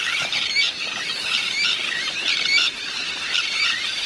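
A flock of sandwich terns calling over their breeding colony: many harsh, grating calls overlapping, a louder one standing out about once a second. It is the clamour of terns put up off their nests.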